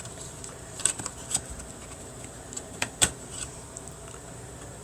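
Handling noise from a small plastic PSU cooling fan and its wires being fitted back into a power supply: a few scattered sharp clicks and taps, the strongest about one and three seconds in.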